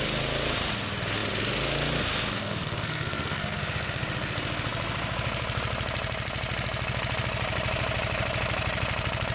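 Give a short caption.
Briggs and Stratton single-cylinder four-stroke engine on a lawn edger, running steadily just after a cold start from winter storage.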